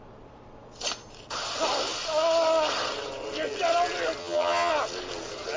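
Blood spurting from a cut artery: a sharp click, then a sudden, steady spraying gush of liquid starting about one and a half seconds in. A person cries out in drawn-out vowels over it.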